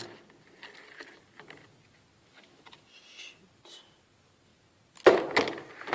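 Small knocks and handling rustles as a disassembled smartphone is lifted over a bowl, then a loud clatter a little over four and a half seconds in as it falls back into the bowl.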